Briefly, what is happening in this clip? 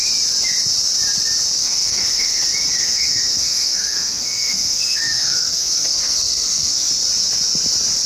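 Rainforest insect chorus: a steady, high-pitched drone. Scattered short bird chirps, some in quick runs of a few notes, sound over it.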